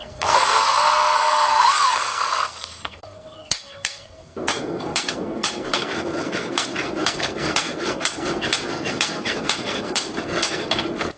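A power drill runs for about two seconds, its whine briefly rising near the end. Then a hammer strikes a cold chisel held on a steel anvil, about two to three blows a second, cutting short rivet pins from a steel rod.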